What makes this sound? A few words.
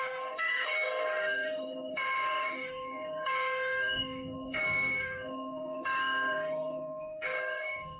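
church bell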